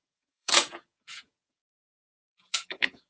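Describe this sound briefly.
Metal parts clanking as the side cover and guide bar are taken off a chainsaw.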